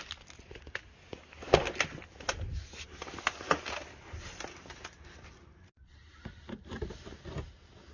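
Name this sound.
handling noise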